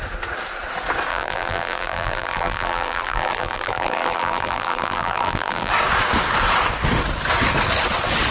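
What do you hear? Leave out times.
Footsteps crunching through wet spring snow and forest litter, an uneven run of steps.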